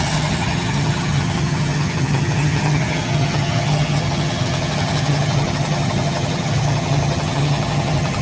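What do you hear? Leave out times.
Single-cylinder stationary diesel engine running steadily, driving a home-built bandsaw sawmill.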